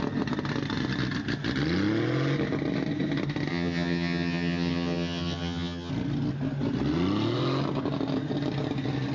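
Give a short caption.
Turbocharged Nissan Skyline R32's straight-six idling steadily.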